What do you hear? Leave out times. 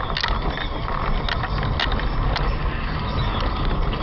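Steady low rumble of a moving car's road and engine noise, as picked up by a dashcam.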